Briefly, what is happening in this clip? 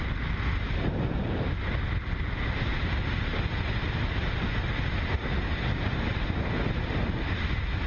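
Steady rush of wind noise on a motorcycle-mounted camera mixed with the BMW R1150 GS's flat-twin boxer engine running at a steady highway cruise.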